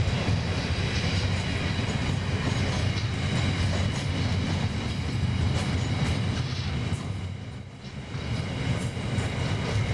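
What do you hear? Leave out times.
Freight wagons loaded with steel coils rolling past close by, a loud steady rumble of wheels on the rails.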